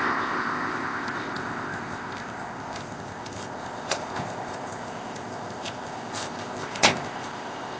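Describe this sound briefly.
A car drives past.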